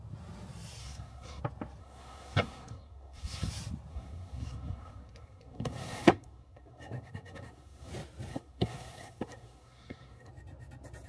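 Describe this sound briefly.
Timber and plywood being handled and worked by hand: rubbing and scraping with irregular sharp knocks, three of them louder than the rest.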